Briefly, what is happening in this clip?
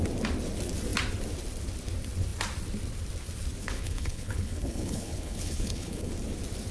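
Steady rain and rolling thunder.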